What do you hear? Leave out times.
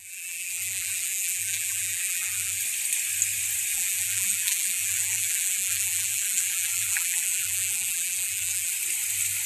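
Anchovies and pea eggplant sizzling in oil in a frying pan: a steady high hiss with small scattered crackles.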